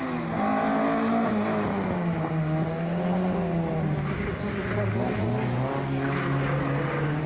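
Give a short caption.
Rally cars being driven hard one after another, engines revving up with the pitch rising through each gear and dropping back at the shifts. The first is a classic Porsche 911.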